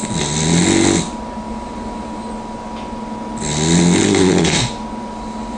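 A sleeping puggle snoring, two long snores about three seconds apart, the second louder. She snores only when her head is propped up on the arm of a chair.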